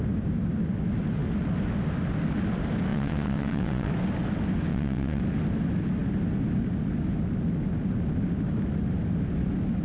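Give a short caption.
Steady wind noise buffeting a motorcycle-mounted action camera at highway speed, mixed with the bike's engine and tyre rumble.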